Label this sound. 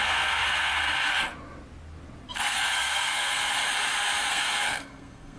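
toy motor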